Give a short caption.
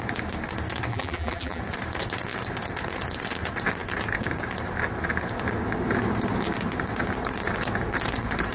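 Golden Flower garden fountain firework burning.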